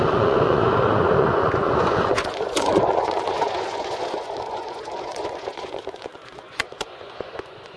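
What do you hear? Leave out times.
Rough surf breaking on a sandy shore, a loud steady rushing of waves.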